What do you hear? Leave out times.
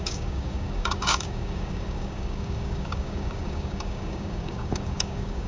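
A few light metallic clicks and clinks of bolts and clamp hardware being handled and fitted at a motorcycle handlebar.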